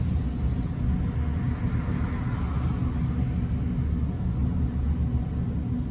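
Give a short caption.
Steady low rumble and hum inside an ADL Enviro400EV battery-electric double-decker bus standing in traffic, with cars passing outside now and then.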